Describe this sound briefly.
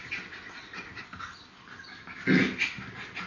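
Dark golden retriever puppies play-fighting, making short growls and yaps.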